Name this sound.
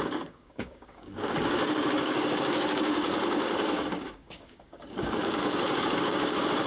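sewing machine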